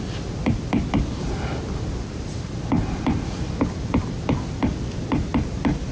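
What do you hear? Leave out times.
Stylus tip tapping and stroking on a tablet's glass screen while colouring.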